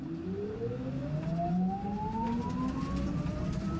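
Electric motor whine of the Nissan Leaf Nismo RC race car, with its production Nissan Leaf powertrain, rising steadily in pitch as the car accelerates hard, heard from inside the cabin over a low road and tyre rumble.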